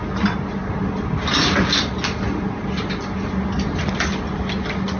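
Hardware being handled on an air-conditioner mounting stand: a few short scrapes and knocks, bunched together about two seconds in, with single clicks before and after, over a steady low hum.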